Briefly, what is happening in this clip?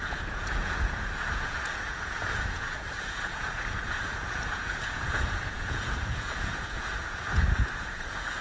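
Wind rumbling and buffeting on the camera microphone over the steady rush of a kiteboard planing across choppy sea water.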